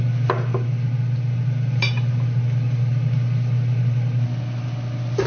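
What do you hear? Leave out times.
Steady low hum of a kitchen range hood fan.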